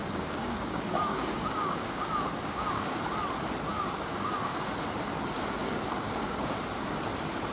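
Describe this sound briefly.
Steady outdoor background hiss.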